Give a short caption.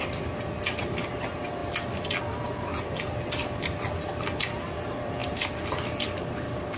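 Close-up eating sounds: a person chewing fried chicken and gnawing gristle off a chicken leg bone, with wet lip smacks and irregular short, sharp clicks.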